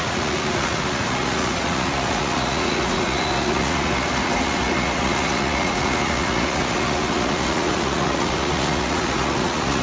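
Codimag Viva 340 waterless offset label press running with its paper web feeding through: a steady mechanical din with faint humming tones in it.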